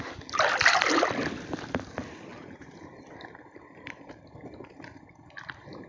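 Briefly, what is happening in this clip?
Shallow seawater sloshing and splashing close to the microphone.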